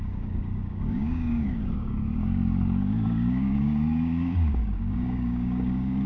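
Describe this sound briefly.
Triumph Tiger 800 XCA's three-cylinder engine pulling away.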